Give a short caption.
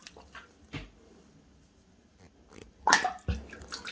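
A puma pawing and splashing in shallow water on a tiled shower floor as it hunts small crucian carp.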